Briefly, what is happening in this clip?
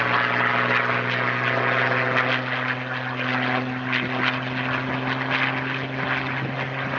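Hawker Hurricane's Rolls-Royce Merlin V12 engine and propeller droning steadily as the fighter makes a display pass overhead.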